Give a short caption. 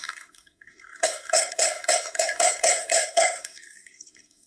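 Masala chai poured from a pan through a strainer into small glasses, a hissing trickle of liquid.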